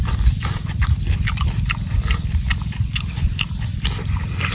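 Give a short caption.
Close-miked eating sounds: wet chewing and mouth noises of people eating raw shrimp salad by hand, with many small clicks, over a steady low rumble.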